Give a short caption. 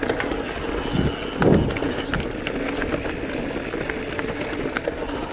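Giant Trance E+ Pro 2 electric mountain bike ridden along a dirt singletrack: steady tyre and trail noise with light rattling clicks from the bike.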